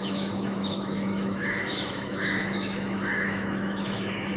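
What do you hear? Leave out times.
Outdoor ambience of small birds chirping, many short calls, over a steady low hum.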